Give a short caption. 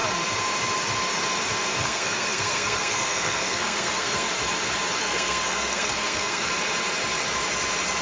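Kenwood stand mixer running steadily, its whisk beating egg whites in a steel bowl into meringue. The motor's steady hiss carries a constant whine on top.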